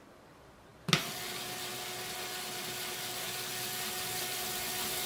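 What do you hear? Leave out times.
A few light clicks.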